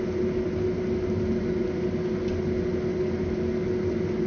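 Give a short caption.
Spring rolls deep-frying in a pot of oil, a steady sizzle under a constant machine hum.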